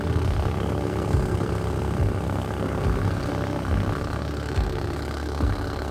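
Predator 420cc single-cylinder four-stroke engine on a Mud-Skipper surface-drive mud motor running steadily under load, pushing a jon boat through shallow marsh water, with a few brief thumps along the way.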